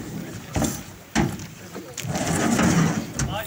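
A few faint knocks and thumps of belongings being handled and pushed into a truck bed, the sharpest about one and a half seconds in, followed by a low shuffling rumble.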